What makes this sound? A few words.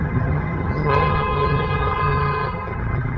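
car horn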